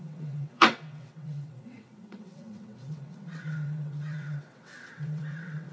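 A single sharp knock about half a second in, made during the staff form on the wooden deck. From about three seconds in, a crow caws repeatedly, about two caws a second, over a low steady hum.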